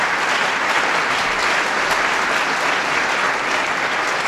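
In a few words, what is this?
applause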